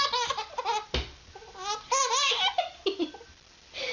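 A baby laughing in repeated high-pitched bursts, one at the start and another about two seconds in, tailing off quieter near the end.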